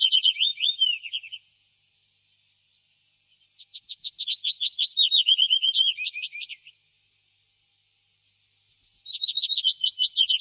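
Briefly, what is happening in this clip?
Willow warbler singing.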